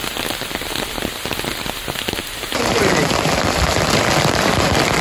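Heavy monsoon rain falling, with many separate drop hits on wet ground and water. About halfway through it grows louder, with rainwater streaming off a roof edge.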